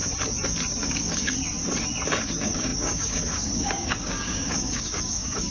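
Close-up chewing and eating sounds, with frequent small sharp clicks of chopsticks against a bowl. Behind them runs a steady, high-pitched insect drone.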